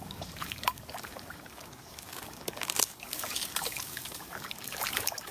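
Water sloshing and trickling around a bamboo fishing pole being handled in the water, with scattered small splashes.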